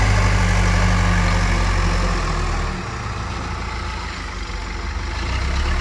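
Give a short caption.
Backhoe loader's diesel engine running under changing throttle while the machine drives and works, its revs rising and falling.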